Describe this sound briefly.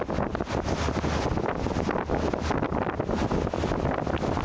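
Wind buffeting the microphone: a loud, gusty rumble.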